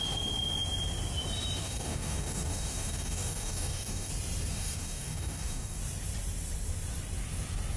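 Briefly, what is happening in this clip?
Freight train of covered steel-coil cars rolling past: a steady rumble of wheels on rail.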